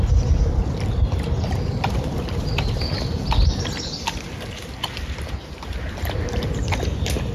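Footsteps on dry leaf litter and twigs: faint, irregular crackles and small snaps.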